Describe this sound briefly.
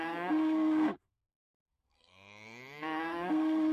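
A cow mooing.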